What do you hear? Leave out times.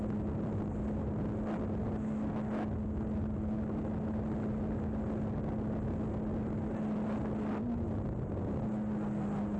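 Jet ski engine running at speed, holding a steady high note over the dense rush of wind and spray.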